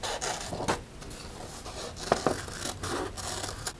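Scissors cutting a circle out of a folded sheet of colored paper: faint snips and paper rustle as the blades work through two layers.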